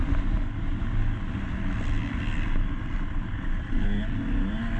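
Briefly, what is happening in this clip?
Motocross bike engine racing hard, heard from on the bike, its pitch rising and falling again and again as the throttle opens and closes through the gears.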